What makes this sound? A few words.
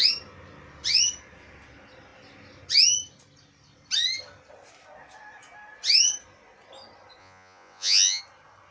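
canary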